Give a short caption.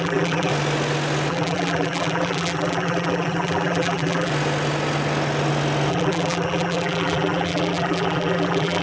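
Kubota M6060 tractor's four-cylinder diesel engine running steadily while mowing hay.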